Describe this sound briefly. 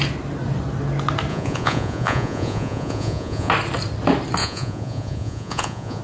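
Scattered small clicks and taps as raisins are dropped by hand onto cake batter in a glass baking dish, a dozen or so irregular ticks over a steady low hum.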